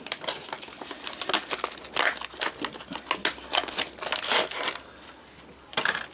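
Foil ration cracker packet being torn open and crinkled while the crackers are pulled out: a run of sharp crackling rustles, loudest in the middle.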